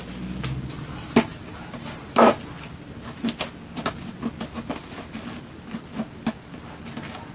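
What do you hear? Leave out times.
Pink homemade glue slime being kneaded and pressed by hand on a tabletop: scattered sticky clicks and small pops.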